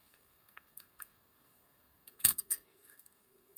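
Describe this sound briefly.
Small metal lock parts and tools clinking and tapping on the work surface while an ASSA 6000 lock cylinder is taken apart.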